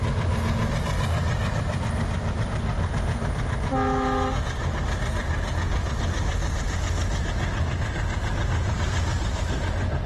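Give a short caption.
Diesel-hauled freight train passing over a bridge: a steady loud rumble of the locomotive and rolling wagons.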